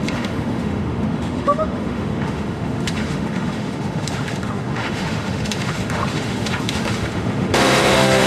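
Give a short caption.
Honda Wave step-through motorbike's engine running low.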